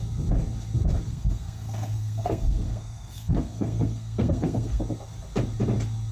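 Scattered knocks, bumps and shuffling as someone moves about behind a hanging blanket, the sharpest knock about half a second in, over a steady low electrical hum.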